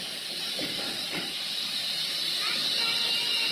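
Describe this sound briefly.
Steam locomotive hissing steam steadily.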